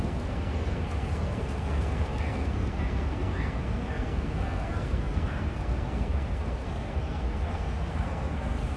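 Steady low rumble of a large passenger ferry's engines as the ship passes close by.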